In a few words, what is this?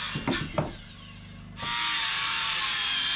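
circular saw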